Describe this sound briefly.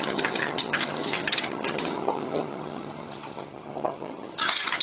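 Metal aerosol spray-paint cans clinking and rattling as they are handled, with many short clicks and knocks, and hissing bursts of spray paint in between.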